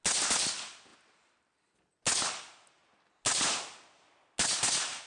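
Suppressed M4 carbine firing: four loud reports about a second or two apart, the first and last each a quick pair of shots, each trailing off over about half a second.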